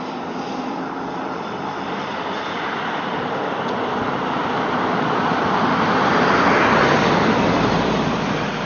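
Passing vehicle: a steady rushing engine-and-road noise that swells to a peak near the end and then begins to fade.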